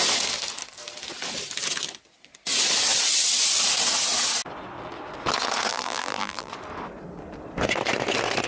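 A car tyre rolling over and crushing things on asphalt, first a balloon packed with small coated candies, then a pile of dry pasta shells, which crunch and crackle. The crunching comes in four separate stretches with short breaks between them.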